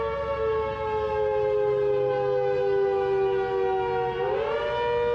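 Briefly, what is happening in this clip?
ACA Hurricane MKII rotating horn siren sounding its attack signal, very loud.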